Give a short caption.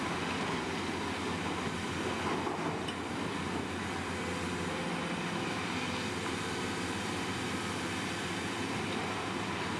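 Large hydraulic excavator running loud and steady under load, its diesel engine and hydraulics working as it swings and digs.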